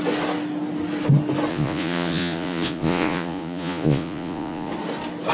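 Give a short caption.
A steady low hum with a few scattered knocks and handling bumps.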